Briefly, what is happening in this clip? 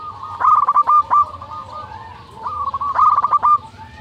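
Local zebra dove (perkutut) singing.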